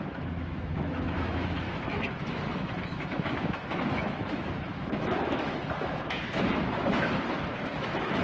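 Demolition excavator's diesel engine running under load while it breaks up a building, with rubble and metal crunching and falling, heavier crashes in the second half.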